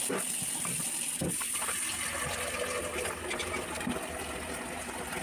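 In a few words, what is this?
kitchen sink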